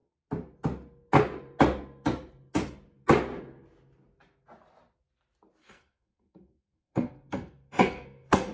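Hammer knocking bolts down through tight holes in a wooden flatbed deck and its steel angle-iron frame: seven sharp strikes, a pause of about four seconds, then five more, each with a short metallic ring.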